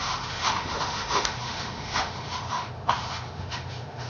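Thin clear plastic literature bag and folded paper faintly rustling and crinkling as the excess paper is tucked in, with a few sharper crackles at irregular moments.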